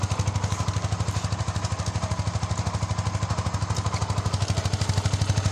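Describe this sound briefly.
Yamaha R15 V2 motorcycle's single-cylinder four-stroke engine running steadily, with a fast, even firing beat.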